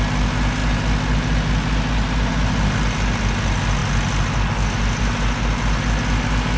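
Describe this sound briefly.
Massey Ferguson 385 tractor's diesel engine running steadily under load, powering a wheat thresher off its PTO.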